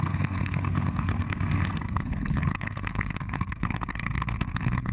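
Motorbike running at steady road speed: a low engine drone mixed with wind rushing over the camera's microphone.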